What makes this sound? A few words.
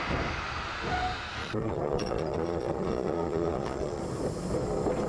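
steam locomotive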